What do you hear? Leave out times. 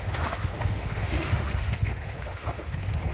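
Gusty wind buffeting the microphone, with small lake waves splashing against the shore rocks.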